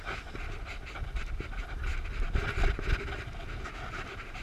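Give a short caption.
A cyclist breathing hard while pedalling, over a steady low rumble of wind on the microphone and the bike moving along the road.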